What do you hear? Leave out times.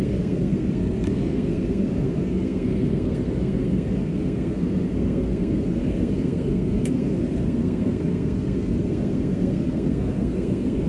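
Aircraft cabin noise in flight: a loud, steady low rumble of engines and airflow heard from inside the passenger cabin, with a faint steady hum above it.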